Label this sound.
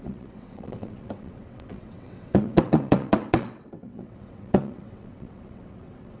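plastic ball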